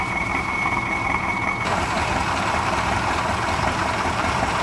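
Truck engine idling steadily, with a thin high whine that stops about two seconds in.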